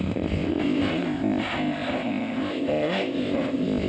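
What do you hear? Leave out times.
Dirt bike engine revving up and down as it is ridden along a trail, its pitch rising and falling with throttle and gear changes.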